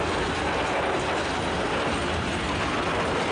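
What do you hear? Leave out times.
Freight train of tank wagons rolling past at close range behind a TRAXX electric locomotive: a steady rolling noise of wagon wheels on the rails, with occasional clicks.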